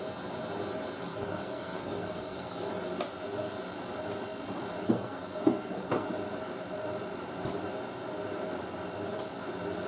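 Hotpoint 9530 front-loading washing machine running mid-cycle: a steady motor hum and whine, with a few sharp knocks from the machine around the middle.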